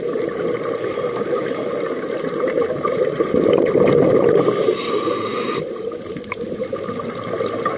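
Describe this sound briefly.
Scuba diver breathing through a regulator underwater, about four slow breaths: a high, short hiss on each inhale and a longer bubbling rush on each exhale. A faint steady tone runs underneath.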